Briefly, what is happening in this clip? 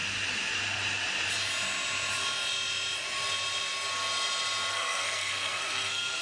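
CNC circular cold saw cutting a bundle of solid aluminium bars.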